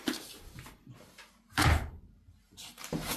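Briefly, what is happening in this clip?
Shrink-wrapped trays of metal cat-food cans handled and lifted out of a cardboard box: several dull knocks and clunks against the cardboard.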